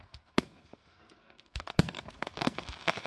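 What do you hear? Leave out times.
Aerial fireworks shells bursting overhead in a barrage of sharp bangs and dense crackling.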